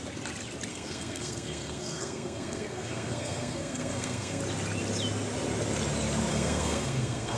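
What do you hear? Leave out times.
Light splashing of water in a small inflatable paddling pool where a bird is bathing, over steady outdoor background noise.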